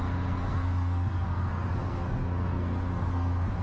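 Single-turbo VQ35DE V6 of an Infiniti G35 coupe heard from inside the cabin at steady freeway speed: an even, loud low engine drone over road and tyre noise.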